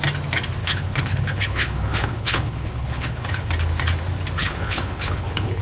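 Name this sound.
stirring fork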